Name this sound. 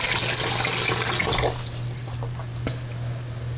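water tap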